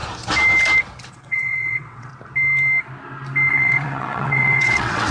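Car's dashboard warning chime beeping steadily about once a second at one high pitch, with keys clicking and rattling against the ignition switch.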